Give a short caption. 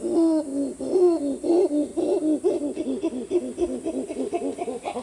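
Chimpanzee pant-hoot.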